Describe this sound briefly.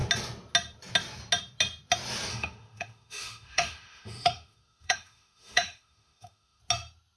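Chef's knife chopping cucumber on a granite cutting board.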